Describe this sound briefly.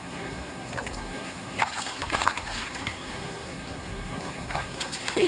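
Water splashing close beside a kayak as a hooked brook trout is played in to the boat.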